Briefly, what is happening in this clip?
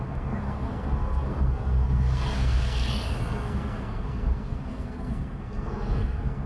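Road traffic heard from a car driving through city streets: a steady low engine and road rumble.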